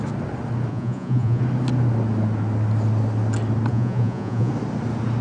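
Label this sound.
steam train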